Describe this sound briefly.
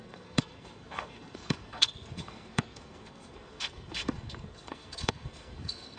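Basketball being dribbled on a hard outdoor court.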